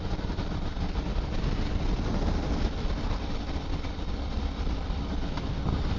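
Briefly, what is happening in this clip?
A vehicle underway on the road.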